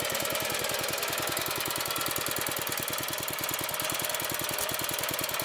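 Go-kart's 6.5 hp single-cylinder four-stroke petrol engine idling steadily, an even, rapid beat of about a dozen firing pulses a second.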